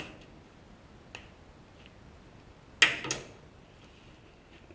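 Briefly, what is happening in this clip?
Cardboard being handled and marked on a wooden workbench.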